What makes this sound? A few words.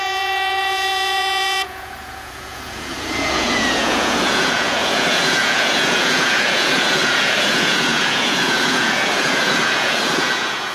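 diesel locomotive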